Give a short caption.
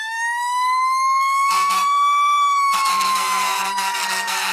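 Fire truck siren wailing.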